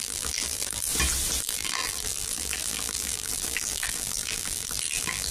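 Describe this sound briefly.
Torrijas, bread slices soaked in milk and egg, frying in hot oil in a pan: a steady sizzle with sharp crackles and pops.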